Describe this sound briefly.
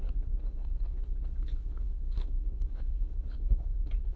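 Close-miked chewing and biting of pan-fried capelin eaten by hand, a run of wet mouth clicks and small crunches, over a steady low hum.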